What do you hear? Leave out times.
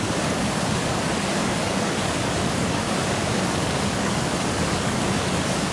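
Rushing water of a rocky mountain creek running over boulders.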